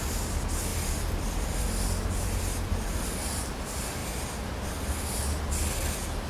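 Pencil drawing on paper: faint, short scratchy strokes, about one or two a second, as the curves of an ellipse are sketched.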